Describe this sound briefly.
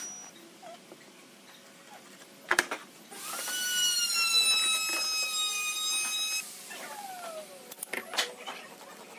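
Workshop power tools, among them a drill press, running in three separate bursts. The first starts with a rising whine.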